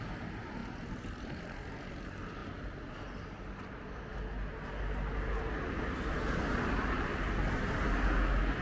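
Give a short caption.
Street traffic: motor vehicles driving past over a steady rumble.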